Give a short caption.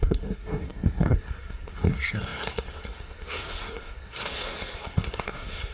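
Footsteps on dry leaf litter and dead palm fronds.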